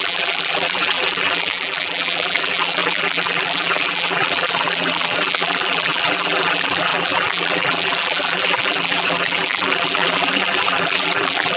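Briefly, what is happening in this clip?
Steady rain falling on forest foliage, an even hiss with a few sharp ticks here and there.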